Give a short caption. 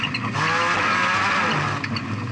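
Volkswagen Polo 16V stock car's 1.4-litre four-cylinder engine running hard, heard from inside the stripped cabin. Its pitch rises and falls over and over as the driver accelerates and lifts off, with short dips where the throttle closes or a gear changes.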